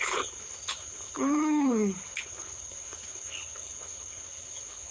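A crunchy bite into a raw, peeled yacon tuber, followed by a woman's single hummed "mmm" that rises and falls, then a few sharp crunches of chewing. A steady high insect trill runs underneath.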